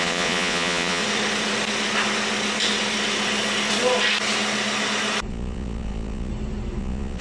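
Steady machine hum with a constant low tone and a few faint knocks and clinks. For about two seconds near the end, a deeper rumble takes its place.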